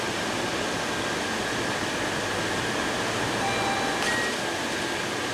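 Steady mechanical hum and hiss of room ventilation, with a thin, faint high whine running through it. A faint click and a few short, faint tones come just under four seconds in.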